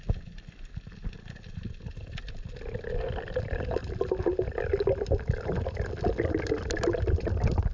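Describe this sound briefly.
Underwater sound around a diver's camera: water sloshing and gurgling with bubbles, which comes and goes, over a constant fast crackle of clicks.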